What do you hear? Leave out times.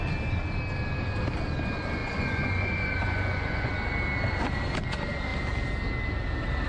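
Ka-52 helicopter's turbine engines winding down: a steady low rumble under a high whine that slides slowly down in pitch.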